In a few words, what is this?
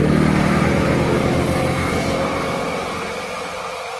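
vehicle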